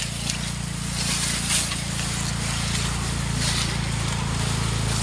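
Rustling and brushing of finger-millet stalks against legs and clothing as people push through a ragi field on foot, with faint steps and a steady low hum underneath.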